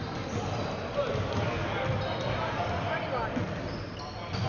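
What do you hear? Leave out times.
Basketball game in an echoing gym: the ball bouncing on the hardwood court as it is dribbled, with players and spectators calling out.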